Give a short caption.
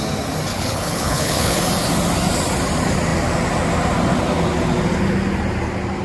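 Transport for Wales diesel multiple unit approaching and passing close by.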